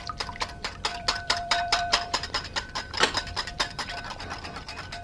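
A stainless steel wire whisk beating a thin mayonnaise-based sauce in a glass mixing bowl. The wires click against the glass several times a second in a steady rhythm, and the bowl rings faintly.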